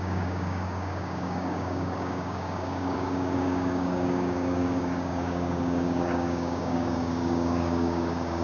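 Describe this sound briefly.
A distant engine drone.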